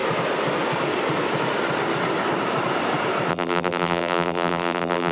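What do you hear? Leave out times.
Freight train passing close by.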